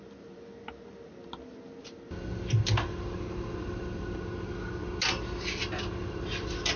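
Small kitchen-work clicks and taps from baking utensils being handled. There are a few faint ticks at first, then a cut about two seconds in to a faint steady hum, with a string of sharper clicks and one loud tap.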